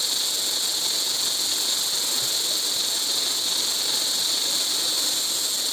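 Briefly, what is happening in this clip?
Steady rushing water of a river and waterfall, an even hiss that does not change.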